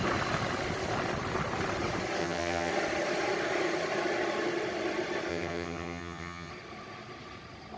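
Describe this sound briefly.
Sydney Trains Waratah (A set) electric train pulling out, its traction motors whining up in pitch over rail and tunnel rumble.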